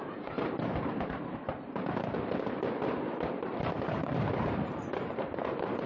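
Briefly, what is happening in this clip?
Aerial fireworks display: a dense, unbroken barrage of shell bursts, many sharp bangs in quick succession with crackling between them.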